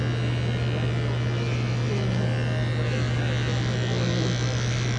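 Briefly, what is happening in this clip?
Small electric pet clippers buzzing steadily as they trim the hair between a cat's paw pads.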